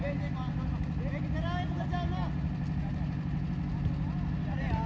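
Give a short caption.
Players' shouts and calls on a football pitch over a steady low hum, with two sharp thuds of the ball being kicked.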